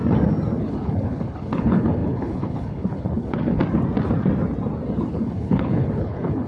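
Fireworks display: aerial shells bursting in a string of sharp bangs, a second or two apart, over a continuous low rumble of booms.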